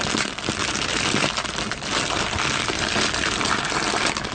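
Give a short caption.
A plastic postal mailer bag being torn open and handled by hand, a continuous crinkling and crackling of thin plastic, with the clear plastic packet inside rustling as it is pulled open.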